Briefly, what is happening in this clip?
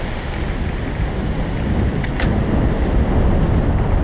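Heavy wind buffeting the microphone of a bicycle-mounted camera on a fast road descent: a steady, loud rushing noise.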